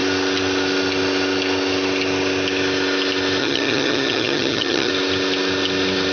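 Mobile bucket milking machine running: the steady hum of its vacuum pump, with a regular ticking from its pulsator that comes through about halfway in.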